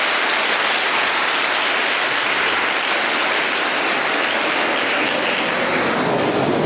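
Audience applause, a steady clapping that thins out shortly before the end.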